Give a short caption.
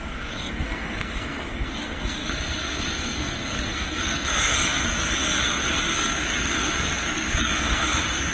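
Jet ski engine running steadily at cruising speed, with water rushing past the hull.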